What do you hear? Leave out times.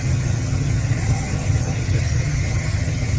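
Riding noise from a bicycle on a concrete lane.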